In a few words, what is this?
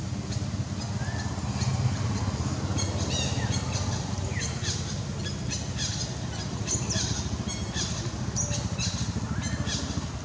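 bird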